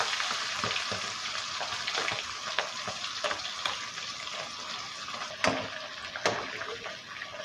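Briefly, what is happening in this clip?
Spice-coated fish pieces sizzling as they fry in hot oil in a steel kadai.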